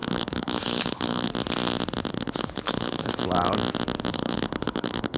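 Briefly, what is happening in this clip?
Power-line RF noise picked up by an MFJ-852 AC line noise meter: a harsh, crackling static with a buzz running through it. It is heard through a headphone held up to the microphone.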